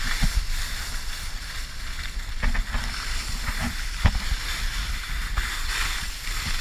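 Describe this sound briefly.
Skis sliding and scraping over snow, a hiss that swells and fades with each turn, with wind rumbling on the camera's microphone and a few knocks.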